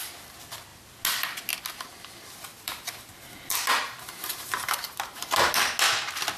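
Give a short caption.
Hard clear plastic clamshell packaging of a laptop RAM module being handled and pried open.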